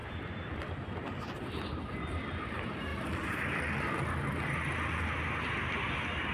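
Road traffic on a multi-lane road: cars passing in a steady noisy rumble of engines and tyres, growing louder about halfway through as traffic goes by closer.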